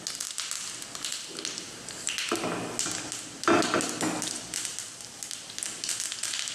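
Chana dal and mustard seeds frying in hot ghee in a small steel pan: a steady sizzle with frequent irregular sharp pops and crackles. It swells louder twice, about two and three seconds in.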